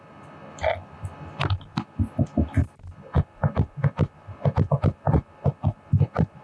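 Stylus tapping and scraping on a touchscreen while handwriting. A sharper click comes about half a second in, then an uneven run of dull taps, several a second.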